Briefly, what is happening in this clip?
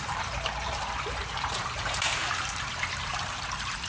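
Water trickling and splashing at a culvert's mouth as gloved hands pull mud and sticks out of a beaver blockage, with scattered sharp clicks throughout.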